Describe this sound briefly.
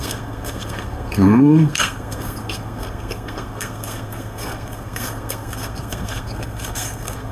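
Close chewing and biting of a crisp, sugar-coated fried corn dog, with scattered sharp crunching clicks.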